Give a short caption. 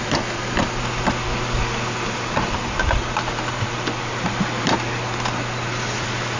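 Scattered light clicks and knocks of a hard plastic equipment carrying case, its foam insert and metal latch being handled as the case is closed up.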